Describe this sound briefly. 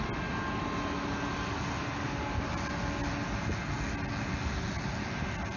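John Deere combine harvester running while cutting wheat: a steady drone of engine and threshing machinery with a few held whining tones.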